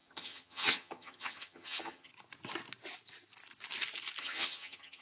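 Plastic packaging crinkling and rustling as hands handle a laser engraver's acrylic shield, in irregular bursts with one louder crackle about a second in.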